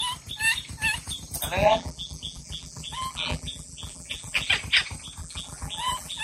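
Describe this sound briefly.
Baby macaque whimpering in short, high, faint calls.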